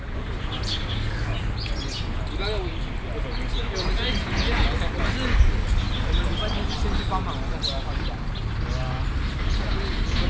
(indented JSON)
{
  "title": "Yuan Ze University, Neili - Standing under a tree",
  "date": "2013-12-09 16:06:00",
  "description": "Birds singing, Voice conversations between students, Traffic Sound, Binaural recording, Zoom H6+ Soundman OKM II",
  "latitude": "24.97",
  "longitude": "121.27",
  "altitude": "115",
  "timezone": "Asia/Taipei"
}